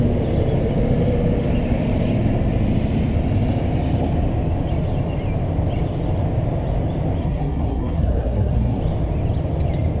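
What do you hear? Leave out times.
Car engine running at low speed, a steady low hum and rumble heard from inside the cabin as the car idles and creeps forward in a queue.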